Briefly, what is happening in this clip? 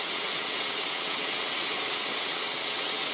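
T-bone steak sizzling in a cast-iron grill pan.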